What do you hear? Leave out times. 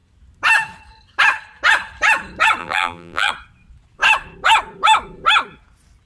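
Small poodle barking over and over: short, high-pitched yaps, often in quick runs of two to five, with brief pauses between runs and one longer lull a little past the two-thirds mark.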